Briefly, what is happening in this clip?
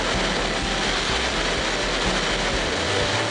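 Radio-controlled model jet's KingTech K-170 turbine flying past.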